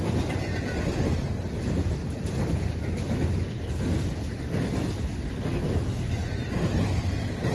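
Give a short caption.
Empty double-stack intermodal well cars of a freight train rolling past, their steel wheels clicking over the rail joints in a steady clickety-clack over a low rumble.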